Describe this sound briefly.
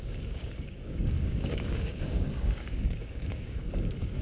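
Mountain bike riding fast down a dirt forest trail: tyres rumbling over the ground, wind buffeting the action camera's microphone, and scattered knocks and rattles as the bike hits bumps and roots.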